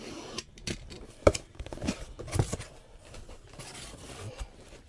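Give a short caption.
A cardboard box being handled and opened: irregular rubbing, scraping and tearing of cardboard and tape, with scattered knocks.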